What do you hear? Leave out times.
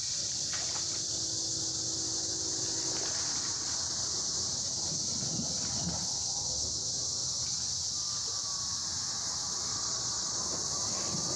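Insect chorus: a steady, high-pitched drone, with faint scattered clicks beneath it.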